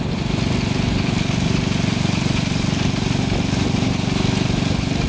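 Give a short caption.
Wind rushing over the microphone of a moving motorbike, with engine and road noise underneath.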